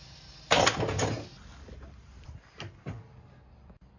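Small rubber-tyred sack-truck wheels thrown down onto a workbench: one loud thud with a short clatter dying away, about a second in, then a few lighter knocks.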